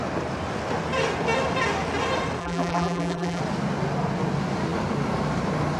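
Street traffic noise with vehicle horns tooting a couple of times about a second in, then a steady low engine hum.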